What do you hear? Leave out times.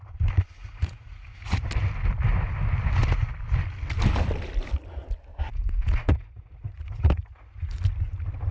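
Shore-break water sloshing and splashing over an action camera mounted on the nose of a riding skimboard, with a heavy low rumble of water and wind on the camera housing. The sound is choppy, swelling and falling unevenly with sudden cutouts and sharp splashes as the board skims and the camera dips under the water.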